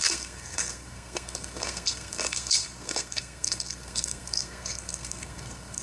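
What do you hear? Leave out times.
Close-up eating sounds: chewing and mouth clicks from a person eating fried rice and fried chicken, with a metal spoon and fork clinking against ceramic plates at intervals.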